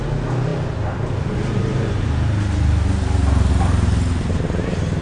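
Motor vehicle passing on the street: a low engine rumble that builds to its loudest about three and a half seconds in, then fades.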